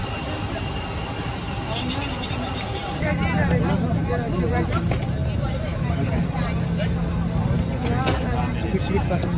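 Passengers' voices chattering in an airliner cabin over a steady low cabin hum, the hum louder after about two and a half seconds in.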